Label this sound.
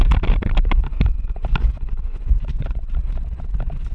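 handling noise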